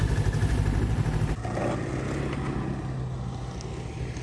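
Lynx snowmobile engine idling close by with a fast, even pulse. About one and a half seconds in the sound changes abruptly to a quieter, steadier engine sound of snowmobiles running.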